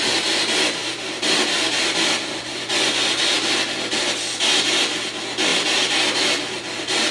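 Spirit box sweeping through radio stations, played over a small speaker: a steady rush of radio static that chops and changes every fraction of a second.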